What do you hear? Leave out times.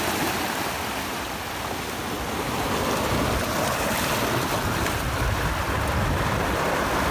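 Sea surf washing against a rocky shore, rising and falling in slow swells, with wind buffeting the microphone.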